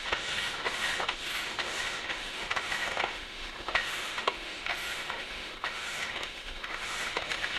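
Wire-bristle pool brush on a long pole scrubbing brick pavers, faint scratchy strokes about two a second.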